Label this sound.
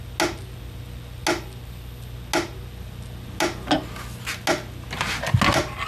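electric fence energizer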